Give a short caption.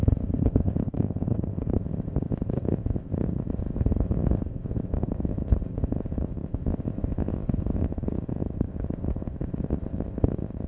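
Wind rushing over the microphone of a road bike's handlebar-mounted action camera.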